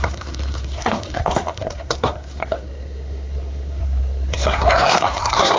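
Car tyre rolling over a row of full plastic cola bottles, the plastic cracking and popping as it is crushed. About four seconds in comes a burst of hissing and crackling, lasting over a second, as fizzing cola sprays out of a burst bottle.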